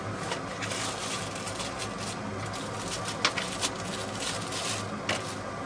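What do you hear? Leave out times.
Unpacking sounds: cardboard box parts knocked down on a wooden workbench.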